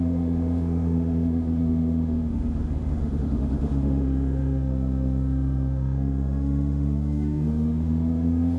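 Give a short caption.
Kawasaki Z800's inline-four engine running under way, heard from the rider's seat.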